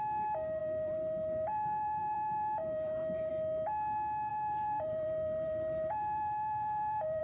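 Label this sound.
level crossing alarm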